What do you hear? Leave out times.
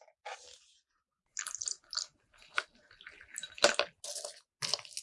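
Close-miked ASMR handling of a Dano Protein Chocoball snack box and its chocolate-coated balls: crisp crackles, rustles and small hard clicks in two spells.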